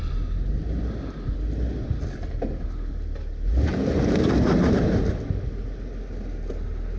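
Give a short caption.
Jeep Wrangler's engine running at low speed as it crawls over a log and rocks.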